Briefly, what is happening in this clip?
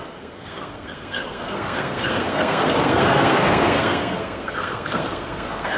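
Waves washing in and out in slow swells, with short high chirps repeating over them.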